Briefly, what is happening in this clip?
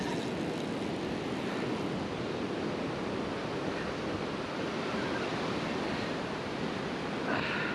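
Ocean surf breaking and washing up a sandy beach: a steady rushing wash of waves.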